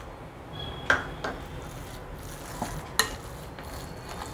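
Silicone spatula stirring and pressing a damp, crumbly mix of soaked poha, semolina and yogurt in a glass bowl, soft and faint, with a few light knocks.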